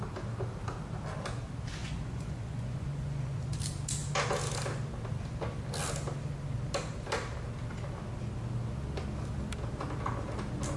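Scattered small metallic clicks and clinks of a hand tool working the tank-cover bolts of a motorcycle, with a short cluster about three and a half to four and a half seconds in. A steady low hum runs underneath.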